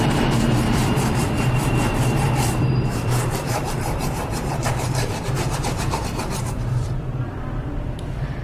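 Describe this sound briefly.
A brush scrubbing back and forth over a computer RAM module wet with isopropyl alcohol, cleaning the circuit board.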